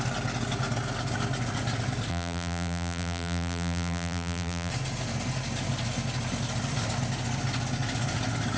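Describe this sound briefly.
1973 Plymouth Barracuda's V8 engine idling steadily.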